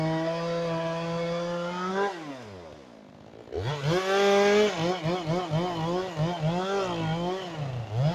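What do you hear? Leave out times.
Chainsaw at full throttle cutting through a large log, held in long steady passes under load that drop briefly toward idle a few times.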